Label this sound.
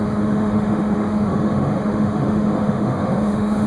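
machine hum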